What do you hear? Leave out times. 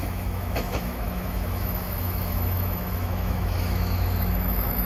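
Diesel train locomotive running steadily with a low engine drone.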